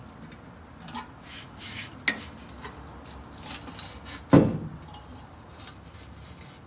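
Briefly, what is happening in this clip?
Chrome steel differential cover on a Dana 60 rear axle being pried off its housing and pulled away by hand: scattered metallic clanks and scrapes, about six separate knocks.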